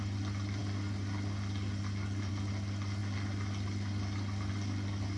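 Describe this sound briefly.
Aquarium pump humming steadily, with an even watery hiss over it.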